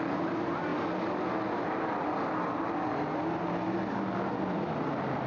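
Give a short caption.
Several BriSCA F1 stock cars' V8 engines running together at racing speed. It is a steady, loud drone whose pitch keeps rising and falling as the cars go round the oval.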